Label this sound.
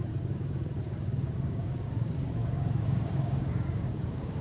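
background noise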